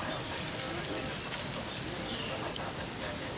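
Rice-field ambience: a steady high-pitched insect trill, with a couple of short falling bird chirps.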